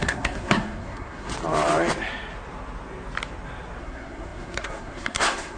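A brief, indistinct voice about one and a half seconds in, among scattered light knocks and clicks.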